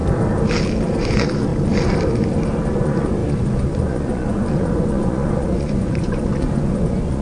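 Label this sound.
engine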